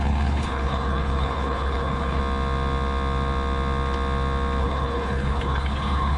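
Countertop vacuum sealer's pump motor running steadily, drawing the air out of a bag so it pulls tight around its contents. The pitch creeps slightly upward near the end as the vacuum builds.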